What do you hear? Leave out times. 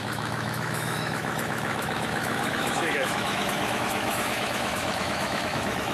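Classic V8-era American cars driving slowly past one after another, engines running at low speed, with people's voices around them.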